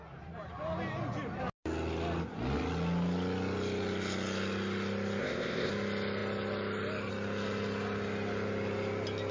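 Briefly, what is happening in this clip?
Cars doing burnouts, among them a Chrysler 300 sedan: engines held at high revs with tires squealing on the pavement.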